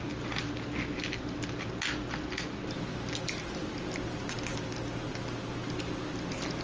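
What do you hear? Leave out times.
A cat crunching and chewing treats taken from a hand: scattered small crisp clicks.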